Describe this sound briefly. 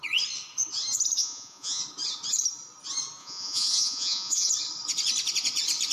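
Kolibri ninja (konin), a sunbird, singing loud, high, rapid trilled phrases and chirps, one after another with only brief pauses.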